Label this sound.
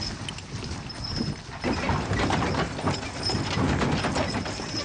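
horse hooves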